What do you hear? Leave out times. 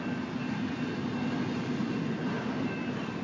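Double-stack intermodal container train rolling past at steady speed: a continuous rumble of loaded well cars' wheels on the rails.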